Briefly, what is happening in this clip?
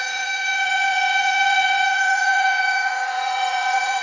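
Federal Signal 2001-130AC electromechanical rotating outdoor warning siren sounding a loud, steady alert tone held at one pitch. The sound swells and fades gently as the horn turns toward and away.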